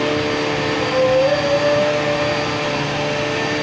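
Upright vacuum cleaner running with its hose attachment in use: a steady motor hum and whine, its pitch rising slightly for about a second partway through.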